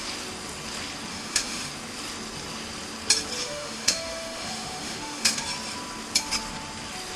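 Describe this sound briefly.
Chickpeas in tomato sauce sizzling in a stainless steel frying pan while a metal spatula stirs them.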